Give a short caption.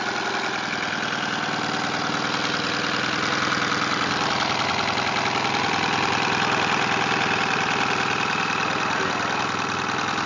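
1996 Mariner 9.9 hp four-stroke outboard motor running steadily at idle in a test tank, heard with its cowling off.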